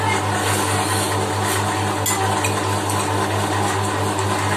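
Spoons and forks clicking faintly against ceramic noodle bowls during eating, over a steady low hum.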